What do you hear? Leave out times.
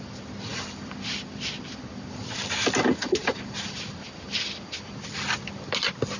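Sparse, faint clicks and clinks of small metal parts being handled and lifted off the axle of a Sturmey-Archer AG 3-speed Dynohub during disassembly, over a faint steady hum.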